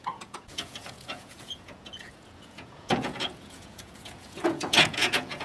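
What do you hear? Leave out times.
Car bonnet being unlatched and lifted, giving several sharp metallic clicks and clunks from the latch and the steel bonnet.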